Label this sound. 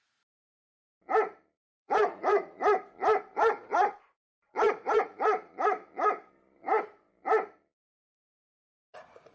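dog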